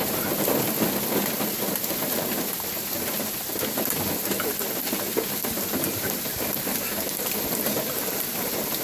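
Steady rain falling, with scattered sharp ticks of drops.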